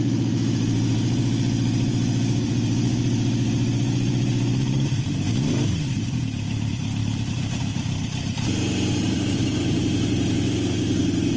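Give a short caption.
Honda CB750 Four K0's inline-four running through its original HM300 four-pipe mufflers.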